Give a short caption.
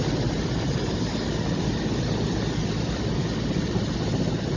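Mil Mi-8-type helicopter's turbines running close by.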